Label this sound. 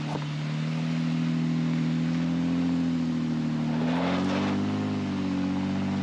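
car engine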